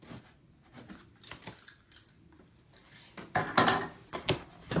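Cardboard shipping box being opened by hand: packing tape pulled free and the flaps lifted. Scattered light taps and clicks, then a louder rasping burst about three and a half seconds in, followed by two more sharp cardboard sounds.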